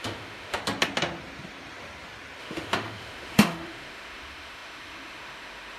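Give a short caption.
Metal clatter of a baking tray and oven rack as a tray is slid into a countertop toaster oven.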